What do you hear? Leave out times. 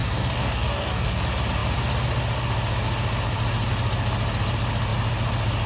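Cessna 195's radial engine, cowling off, idling steadily with the propeller turning on its first run. The low, even engine hum holds without change.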